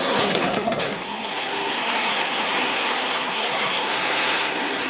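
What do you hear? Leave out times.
Butane blowtorch flame hissing steadily as it heats a small iron melting pot.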